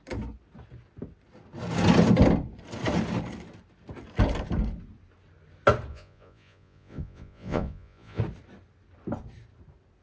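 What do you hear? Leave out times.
Parts being handled and shifted at a workbench: irregular knocks and clicks.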